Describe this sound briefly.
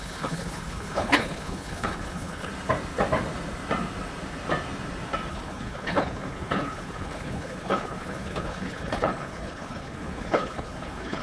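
Steam hissing from a 1938 Hudswell Clarke 0-6-0 saddle tank steam locomotive as it moves slowly with its coaches.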